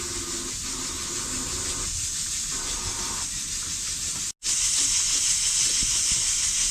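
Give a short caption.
Food cooking in a pot hisses steadily, with a few faint ticks.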